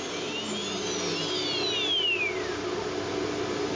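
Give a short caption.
Blue Elephant ELE2030-4 ATC CNC router's spindle whining steadily as its bit cuts a wooden board.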